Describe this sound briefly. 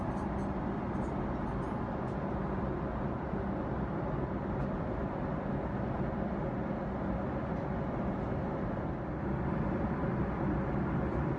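Steady airliner cabin noise in flight inside a Boeing 777-300ER: air rushing along the fuselage over the hum of its GE90 engines.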